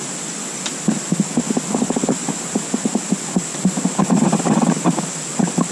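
Rapid, irregular small knocks and clicks from a baitcasting reel, rod and kayak being handled while fishing. They start about a second in and get busier and louder toward the end.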